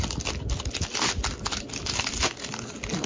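Foil Pokémon booster pack wrapper being torn open and crinkled by hand: a dense, continuous run of crackling and rustling.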